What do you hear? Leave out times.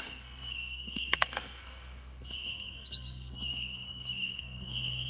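Xccelerator 200-shot Category 2 combination Roman candle firing.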